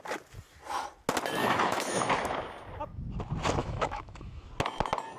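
Pistol shots with steel targets ringing as they are hit: one strike about a second in, another half a second later, then a quick string of three near the end, each followed by a thin metallic ring.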